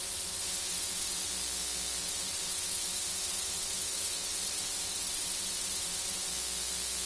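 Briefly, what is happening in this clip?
Steady static hiss, like white noise, at an unchanging level, with a low electrical hum and its overtones underneath.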